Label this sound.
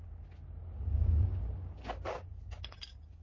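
metal screws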